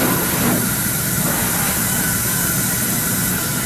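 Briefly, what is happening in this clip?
Steady hiss of dental suction running during oral surgery.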